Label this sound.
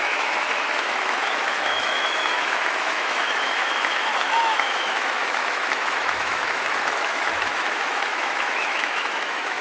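audience applause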